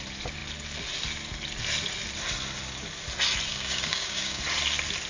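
Cornmeal-coated walleye fillets sizzling in hot sunflower oil in a nonstick frying pan. The sizzle grows louder about three seconds in as a fillet is lifted and turned with tongs.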